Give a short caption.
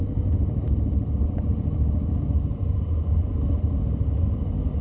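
Honda NC700's 670 cc parallel-twin engine running at low speed, its pitch rising and falling slightly as the revs change, over a steady low rumble.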